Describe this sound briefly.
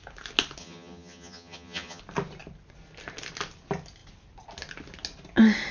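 Hands kneading and stretching slime: irregular wet squelches and sticky clicking pops. One brief pitched sound.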